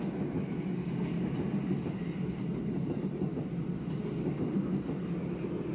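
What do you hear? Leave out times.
Limited express electric train running past close along the platform.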